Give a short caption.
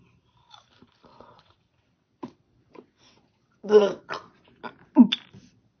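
A person chewing and crunching Bottle Caps and SweeTarts candy.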